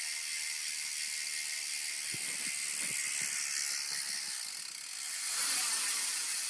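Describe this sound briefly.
PowerTap G3 power-meter rear hub's freehub buzzing loudly as the rear wheel coasts, its pawls clicking so fast they blend into one continuous high buzz, like a BMX cassette hub. A few separate clicks come first.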